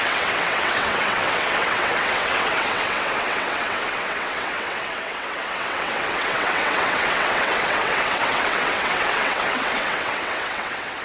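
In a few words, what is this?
applause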